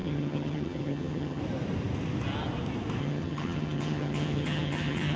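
Indistinct voices and the general bustle of people working, a steady murmur with no clear words. There are a few sharp clicks near the end, and the sound drops out briefly right at the start.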